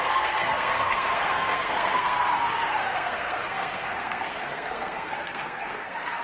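Crowd applauding with a few voices calling out over it; the applause slowly dies down over the last few seconds.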